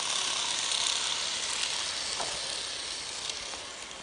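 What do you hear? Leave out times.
N-gauge model electric trains running on plastic track.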